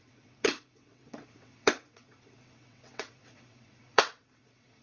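A quick run of sharp clicks, then four single clicks roughly a second apart, the last the loudest.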